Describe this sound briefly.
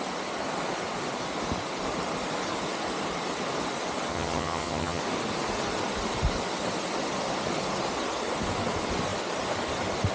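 Waterfall: water falling and rushing in a steady, unbroken hiss, with a few faint clicks over it.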